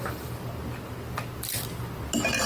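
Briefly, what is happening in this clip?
Metal fork clinking and scraping on a glass plate as food is scooped up, with some chewing.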